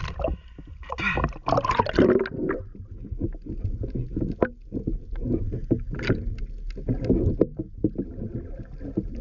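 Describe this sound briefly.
Muffled underwater water noise: an irregular low rumbling wash with knocks and sloshing as the snorkeler moves through shallow water, with a few brief louder surges.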